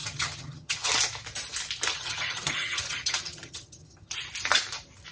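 Foil wrapper of a Pokémon booster pack crinkling in short, irregular crackles as fingers pinch and tug at its sealed top to tear it open. The crinkling is faint.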